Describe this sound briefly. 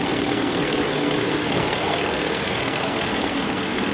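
2019 Ram 5.7-litre Hemi V8 (EZH) idling steadily, heard up close in the engine bay.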